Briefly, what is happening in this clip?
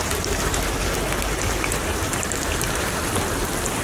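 Burgers and onions frying in an oiled frying pan over a campfire, sizzling steadily with many scattered small pops and crackles.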